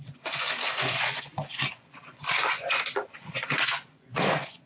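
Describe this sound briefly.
A hockey card box and its foil-wrapped pack being opened by hand: crinkling and tearing of the wrapping in three bursts.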